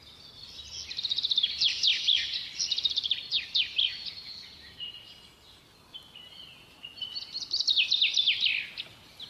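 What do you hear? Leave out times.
A songbird singing.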